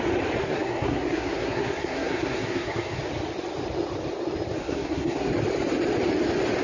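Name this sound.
surf and wind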